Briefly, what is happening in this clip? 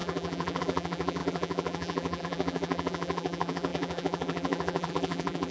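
A boat engine running steadily, a low drone with a rapid, even beat that does not change.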